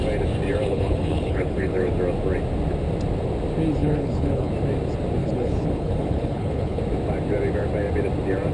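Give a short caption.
Steady cockpit noise of an Airbus A330-300 in flight, a constant low rushing of airflow and engines, with indistinct voices over it several times.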